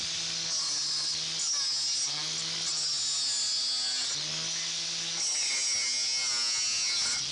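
Makita DGA452 18 V cordless angle grinder grinding rusty nail heads flush in old timber, a loud, high whine of the disc on metal. The motor's pitch sags as the disc is pressed in and climbs back, about every two seconds.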